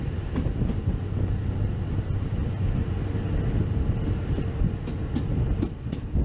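Sri Lanka Railways Class W3 diesel locomotive under way, its engine a steady low drone under the rumble of the wheels on the track. Sharp clicks of wheels over the rail come through, several in quick succession near the end.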